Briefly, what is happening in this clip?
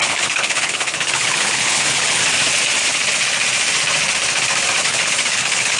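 55 hp New Holland four-wheel-drive tractor's diesel engine running under load while its rear-mounted banana cutter shreds banana stalks and leaves; a loud, steady mechanical din.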